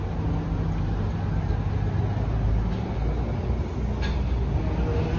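Hybrid transit bus running, a steady low rumble with a motor hum whose pitch rises near the end. A single sharp click about three and a half seconds in.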